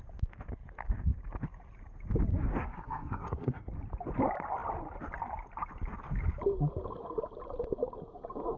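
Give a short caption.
Muffled underwater sound through an action camera's waterproof housing: water moving and bubbling, with frequent knocks and taps on the housing.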